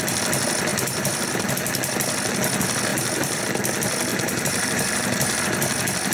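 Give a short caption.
Eachine ET1 miniature hit-and-miss gas engine running steadily, a fast, even run of knocks with no pauses, fuelled on unleaded petrol with a little two-stroke oil, on which it runs at its best.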